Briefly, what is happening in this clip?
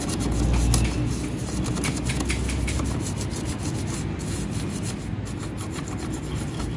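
A toothbrush scrubbing a wet metal cassette-deck mechanism: quick, repeated bristle strokes rasping over the chassis and gears.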